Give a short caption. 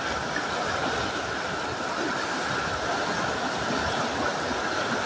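Fast river water rushing steadily over rocks.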